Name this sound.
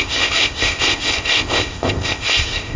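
bow saw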